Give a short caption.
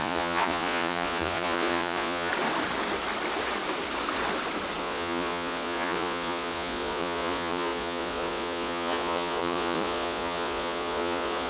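Shallow creek water running steadily.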